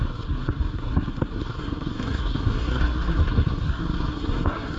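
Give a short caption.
Dirt bike engine running steadily at low revs on a rocky climb, with clatter and scraping from the bike over loose rock.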